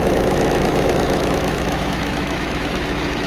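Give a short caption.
Scania P114 dump truck's 11-litre six-cylinder diesel engine idling steadily.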